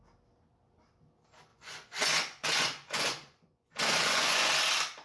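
Cordless drill driving a screw into wood: three or four short bursts, then one steady run of about a second.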